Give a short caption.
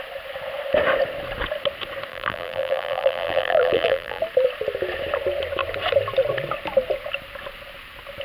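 Rollei Action Cam II in its waterproof housing, handled underwater: faint knocks, clicks and rubbing against the housing.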